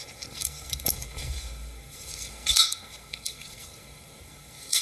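Small metal clicks of a driver working the pivot screw of a Cultrotech Svarn 3 folding knife, then two loud sharp snaps, about two seconds apart, as the blade is flipped on its pivot washers to test the action after the pivot was loosened.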